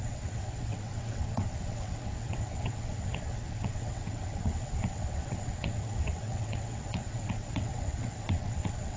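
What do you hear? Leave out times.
Apple Pencil tip tapping and stroking on an iPad Pro's glass screen during sketching: light, irregular clicks over a low steady hum.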